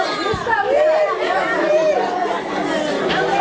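Chatter: several people talking over one another.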